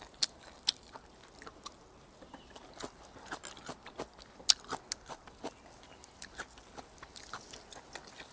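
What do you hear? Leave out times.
Close-miked chewing of grilled hagfish.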